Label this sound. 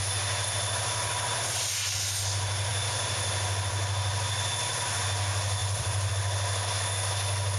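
diesel locomotive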